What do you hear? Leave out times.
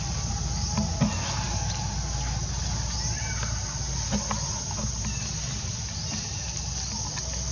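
Outdoor ambience in the trees: a steady high-pitched drone under a low rumble, with scattered short chirps and a few faint clicks.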